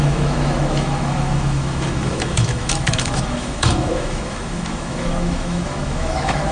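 Computer keyboard keys being pressed, a quick run of clicks about two and a half seconds in ending in one louder click, then a few mouse or key clicks near the end, over a steady low hum.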